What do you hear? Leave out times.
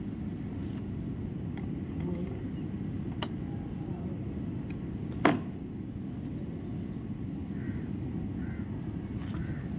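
Hand work on an aluminium window profile and its plastic interlock piece: a few sharp clicks and knocks of metal and plastic parts, two of them louder, over a steady low background hum while a screw is driven in with a screwdriver.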